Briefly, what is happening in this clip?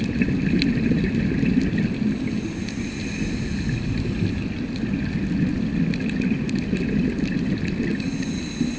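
Scuba diver breathing underwater through a regulator.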